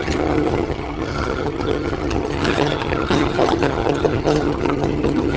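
Giant Trance E+2 electric mountain bike ridden over a rough trail: rattling and sharp knocks from the bike over bumps, with a low rumble and a steady hum that grows louder near the end.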